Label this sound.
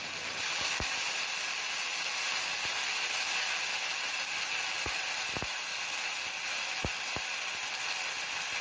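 MIG welder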